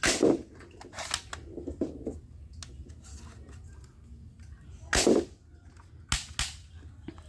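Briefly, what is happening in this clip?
A green plastic toy pump-action shotgun being worked by hand: a few sharp plastic snaps and clacks.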